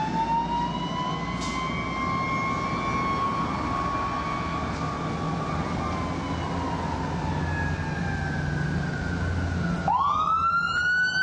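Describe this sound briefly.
Fire engine and ambulance sirens wailing in slow rising and falling sweeps over the rumble of the trucks' engines.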